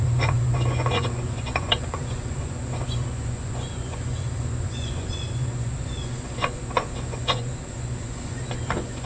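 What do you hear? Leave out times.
Light metallic clinks and knocks of aluminium intercooler parts being handled and test-fitted, scattered through, over a steady low hum.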